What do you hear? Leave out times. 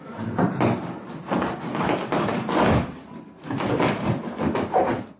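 Cardboard packaging of a fridge-freezer being handled: a run of scrapes, rustles and knocks.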